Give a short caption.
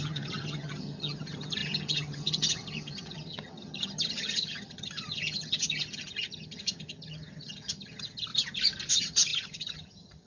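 A flock of budgerigars chirping and chattering, with several louder bursts of calls.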